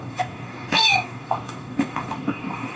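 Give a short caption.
Light taps and knocks from a tin of dip being handled.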